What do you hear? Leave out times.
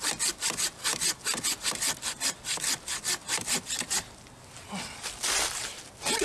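Curved-blade hand pruning saw cutting through a log, fast and even back-and-forth strokes with the teeth rasping through the wood, broken by a couple of short pauses.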